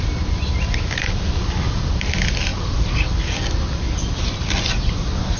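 A fillet knife slicing along a small channel catfish on a wooden cutting board, with a few soft clicks and scrapes as the blade works. A steady low outdoor rumble and a few faint bird chirps run underneath.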